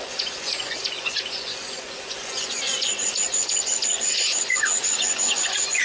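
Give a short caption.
Birds calling in short, quick series of chirps over a steady insect drone.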